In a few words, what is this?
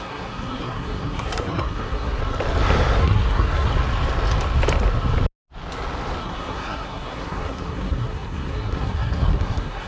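wind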